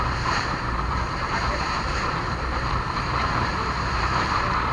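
Motorboat under way: a steady low engine drone with water rushing along the hull and wind on the microphone.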